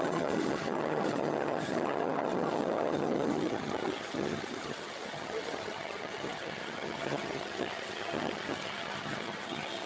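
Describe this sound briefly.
Outdoor city-square ambience with a steady traffic hum.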